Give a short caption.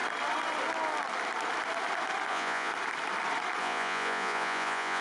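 Opera house audience applauding steadily, a dense, unbroken clapping, with a few voices calling out over it now and then.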